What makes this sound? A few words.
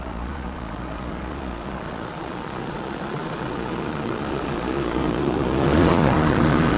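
diesel engine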